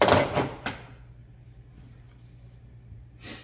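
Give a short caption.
Metal hand tools clinking and clattering against the fittings inside an Edson steering pedestal as a wrench is tried on a nut. There are a few sharp clinks.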